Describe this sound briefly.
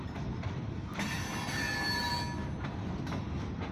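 Wisconsin & Southern freight train rolling past at close range: a steady rumble with wheels clicking over the rail joints.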